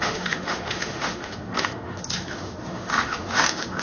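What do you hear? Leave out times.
Close-up chewing and crunching of crispy shoestring potato fries (jhuri alu bhaja), a run of irregular sharp crackles as the bites are chewed.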